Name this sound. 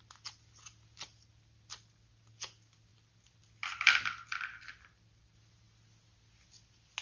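slime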